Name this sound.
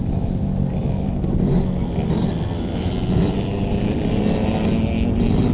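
dirt bike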